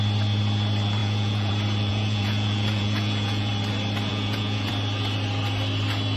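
Gas-powered vibrating concrete screed (ScreeDemon) running steadily as it is drawn over wet concrete, a constant low engine-and-vibrator hum.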